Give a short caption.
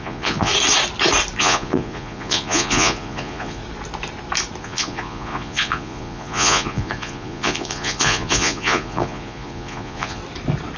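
Close-up wet chewing and lip-smacking on a braised pork trotter so tender the meat falls off the bone, with soft sticky sounds as skin and meat are pulled apart by hand.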